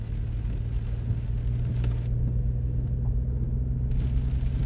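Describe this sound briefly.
Car driving on a wet highway in rain: a heavy low rumble of tyres and engine under a hiss of rain and spray.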